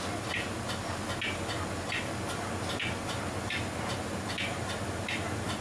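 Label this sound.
ticking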